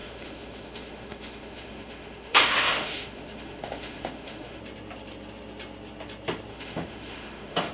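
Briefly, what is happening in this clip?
Plastic shopping bags rustling and crinkling as a cat noses and pulls at them.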